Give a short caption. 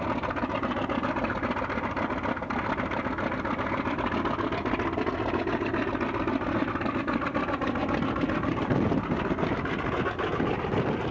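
Ilyushin Il-14's right-side Shvetsov ASh-82T fourteen-cylinder radial piston engine running steadily at idle, loud and continuous, while the left engine stands with its propeller still.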